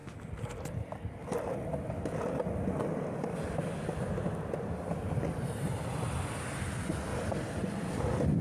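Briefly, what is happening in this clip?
Longboard wheels rolling on a concrete sidewalk.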